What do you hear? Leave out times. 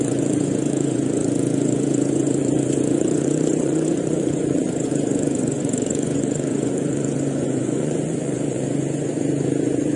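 An engine running steadily.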